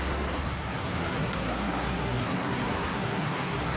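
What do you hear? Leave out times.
Mercedes G65 AMG's twin-turbo V12 idling: a steady low hum under an even hiss.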